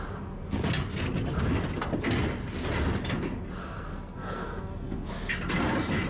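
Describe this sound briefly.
Metal wire racks and scrap clattering and scraping as they are shoved around in a pickup truck bed.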